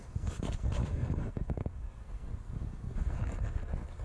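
Wind buffeting the microphone, a steady low rumble, with a few light clicks and knocks about one and a half seconds in.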